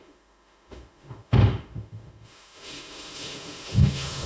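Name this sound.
water tap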